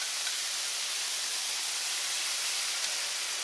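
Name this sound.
frying food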